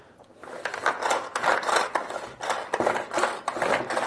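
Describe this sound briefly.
Butterfly manual pull-cord vegetable chopper being worked: quick repeated pulls of the cord spin the blades in the jar through onion, tomato and green chilli, giving a rasping whir with each pull.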